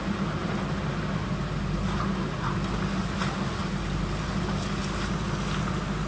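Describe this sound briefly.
JCB backhoe loader's diesel engine running steadily as the backhoe arm digs and swings, with a few sharp knocks.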